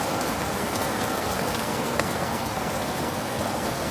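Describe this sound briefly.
Steady rain falling, with scattered individual drops ticking through the constant hiss.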